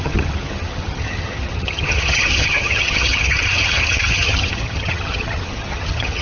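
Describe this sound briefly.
Kayak paddle strokes: the blades dipping and pulling through pond water, with splashing and drips coming off the paddle in uneven patches. A steady low rumble lies underneath.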